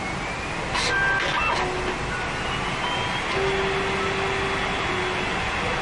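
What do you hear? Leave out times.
Laptop DVD drive spinning up to read an installation disc.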